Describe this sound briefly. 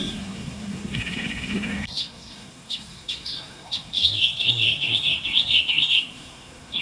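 Songbirds chirping in quick repeated phrases.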